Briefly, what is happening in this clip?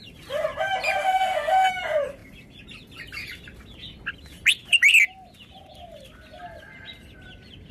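Red-whiskered bulbul singing four loud, short, high whistled phrases, with steady high chirping between them.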